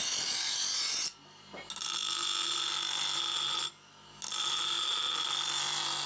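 Bench grinder wheel grinding a forged steel knife blade: a steady, hissing grind over the hum of the grinder's motor, cut off twice briefly.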